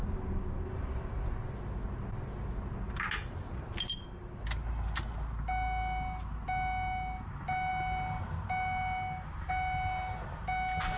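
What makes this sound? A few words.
warning chime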